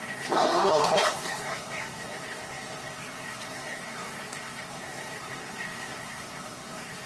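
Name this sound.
goose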